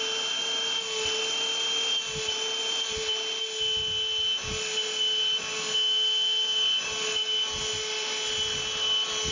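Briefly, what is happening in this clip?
Novete cordless handheld wet-and-dry vacuum cleaner's 100 W motor running steadily with a high whine, its nozzle rubbing over carpet with short scuffs throughout.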